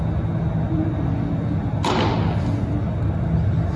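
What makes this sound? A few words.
knock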